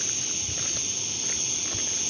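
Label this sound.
insects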